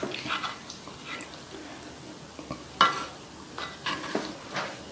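Wooden spoon scraping and knocking against a cast-iron sizzling plate while scooping balut and sauce: scattered small clicks and scrapes, with a sharper knock about three seconds in.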